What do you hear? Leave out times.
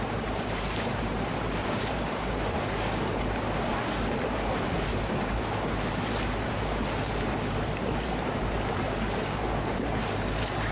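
A boat's motor hums steadily as the boat moves along, with wind buffeting the microphone and water washing past.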